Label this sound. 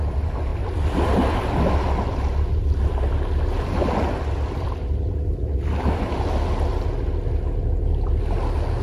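waves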